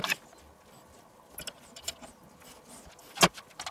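Scattered light clicks and taps of hands working a needle and twine on a spitted duck in a metal roasting tray, with one sharper click about three seconds in.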